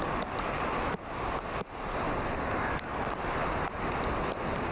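Waves breaking on rocks and washing up a sandy beach, under heavy wind rumble on the microphone that dips briefly twice in the first two seconds.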